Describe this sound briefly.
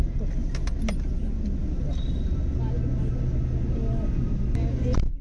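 Car engine heard from inside the cabin, a steady low drone.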